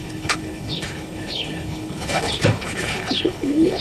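Pigeons cooing low, with short high chirps from a small bird repeating about once a second. A sharp click comes about half a second in, and a soft thump just past the middle.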